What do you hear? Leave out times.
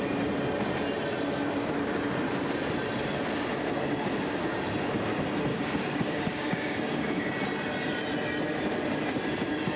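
Freight train of tank cars passing close by at speed: a loud, steady rolling rumble of steel wheels on rail. Wheel knocks come thick and fast, and faint thin steady tones run through it.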